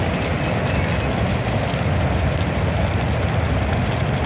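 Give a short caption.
Wood fire burning in a small folding woodstove, with a few faint crackles, under a steady low rumble of wind on the microphone.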